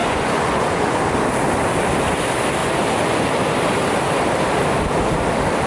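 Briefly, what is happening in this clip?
Lake Erie surf breaking and washing up a pebble and gravel beach: a steady rush of water.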